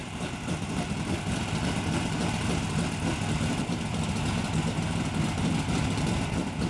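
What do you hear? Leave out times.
Sprint car's V8 engine running after its pre-race start, idling with the revs lifted and let fall several times.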